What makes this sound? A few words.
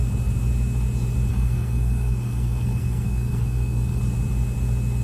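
hum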